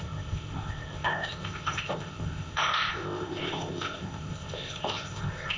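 Hands mixing chicken pieces with cornflour and a little water in a glass bowl: wet squishing and crackling, with a couple of sharper knocks against the glass, the loudest about two and a half seconds in.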